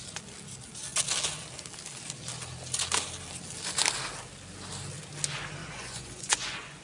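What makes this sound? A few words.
water splashing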